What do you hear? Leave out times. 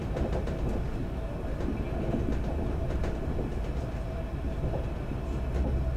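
Passenger train running along the track, heard from aboard: a steady low rumble with scattered sharp clicks and knocks.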